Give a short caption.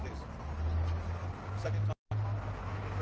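A low, steady rumble of outdoor traffic-type noise, with faint voices above it.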